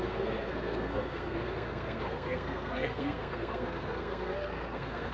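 Several men talking indistinctly over one another, with a steady low engine rumble underneath.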